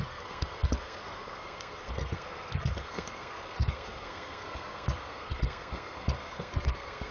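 Computer keyboard keystrokes picked up as irregular, dull thuds, about fifteen of them, over a steady background hiss.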